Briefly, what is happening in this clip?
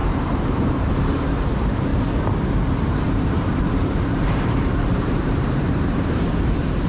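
Busy city street ambience: a steady rumble of road traffic.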